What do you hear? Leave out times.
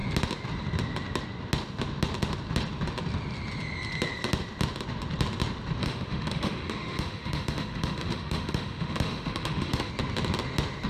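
Mascletà firecracker barrage: a dense, unbroken rattle of rapid sharp bangs from strings of masclets going off in quick succession.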